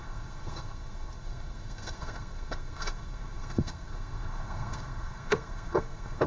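A wooden mallet strikes the end of an awl held against a green cherry log: three sharp knocks about half a second apart near the end, with a lighter knock shortly before. Faint scratching and handling noises come earlier.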